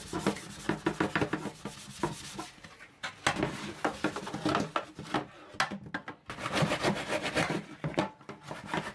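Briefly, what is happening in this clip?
Plastic PC case panels being scrubbed with a sponge and brush in a stainless steel sink of soapy water: rubbing, sloshing and dripping water, with scattered sharp knocks of plastic against the steel sink.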